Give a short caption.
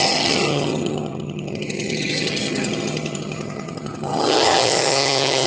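Gas-powered leaf blower used to blast snow off redwood saplings, its engine running mostly at high throttle with a steady high whine and rushing air.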